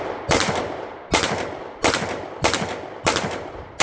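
Semi-automatic pistol firing six shots at a quick, steady pace, about one every 0.7 seconds, each crack followed by a short fading echo. It is part of a ten-round string of rapid aimed fire.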